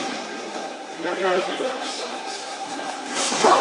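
Indistinct talk from several people, echoing in a large hall, with a short, louder noise near the end.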